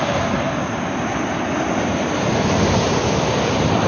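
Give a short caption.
Ocean surf breaking and washing up the sand, with wind rumbling on the microphone.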